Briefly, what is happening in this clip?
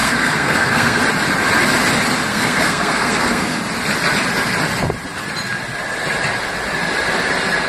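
R68-series New York subway train running past the platform: a steady, loud rumble and rattle of cars on the rails.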